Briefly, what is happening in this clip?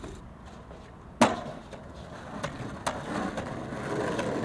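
Skateboard wheels rolling over concrete and rough asphalt.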